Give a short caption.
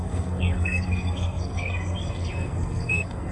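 Small birds chirping, many short quick calls over a steady low hum.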